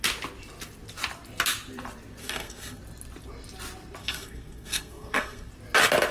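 A knife scraping and tapping against a disposable aluminium foil pan while flaking salted codfish, in irregular strokes about twice a second, with a louder flurry of scrapes near the end.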